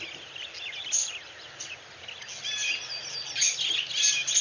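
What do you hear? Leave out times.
Budgerigars chattering and warbling in a dense, continuous stream of short chirps.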